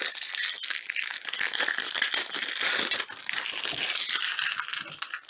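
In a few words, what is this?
card pack wrapper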